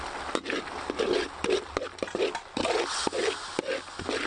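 A metal ladle scraping and clicking against a steel wok while chili sauce is stirred and sizzles. Sharp clicks come at uneven intervals.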